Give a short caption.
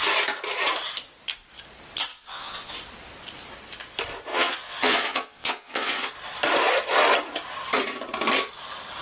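Fingerboard being ridden: sharp clacks of the small deck popping and landing, with short stretches of its wheels rolling and its trucks scraping along a metal rail and a glass tabletop, again and again.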